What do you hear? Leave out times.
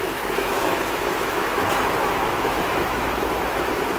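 Vegetable sauce sizzling steadily in a frying pan while a wooden spatula stirs it, with a few faint scrapes.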